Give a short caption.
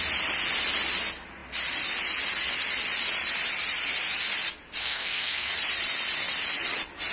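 Gravity-feed compressed-air spray gun spraying varnish.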